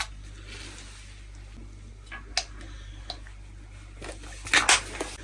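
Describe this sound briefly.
Light kitchen handling while a burger is assembled in a cardboard box and sauce is squeezed on from plastic squeeze bottles.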